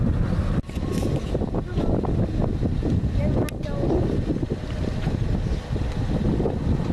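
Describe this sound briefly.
Wind blowing across the microphone.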